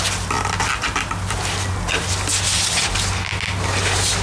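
Handling noises of a new paper oil filter element being fitted onto a plastic oil filter housing cap: scattered light clicks, scrapes and glove rustles, a few sharper ones in the second half.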